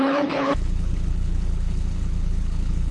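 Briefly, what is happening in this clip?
Audi Quattro rally car's turbocharged five-cylinder engine revving hard, its pitch climbing and dropping through gear changes.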